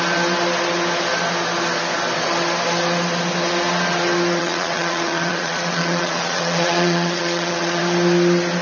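Hand-held electric sander with a dust-extraction hose running steadily while sanding a patched wall: a steady motor hum over a hiss of sanding and suction, swelling a little near the end.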